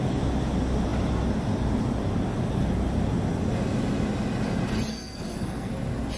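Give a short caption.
Passenger train coaches rolling past at close range: a steady rumble of steel wheels on the rails, with a faint thin wheel squeal now and then.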